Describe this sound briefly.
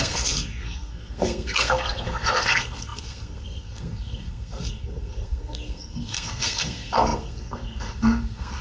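Water splashing and slapping in a metal pot as live fish are lowered in and thrash, in several short bouts.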